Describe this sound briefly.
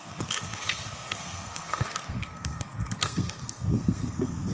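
Hard plastic clicks and snaps of Rubik's cube pieces being pressed into place and the cube's layers being turned, scattered irregularly.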